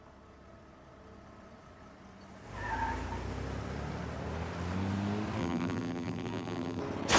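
A Jeep Wrangler's engine accelerating hard, its pitch rising steadily, then a loud crash about seven seconds in as the Jeep slams into a tree.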